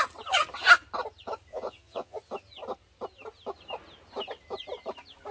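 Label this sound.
chicken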